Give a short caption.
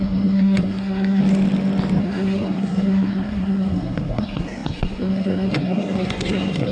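A steady low motor hum.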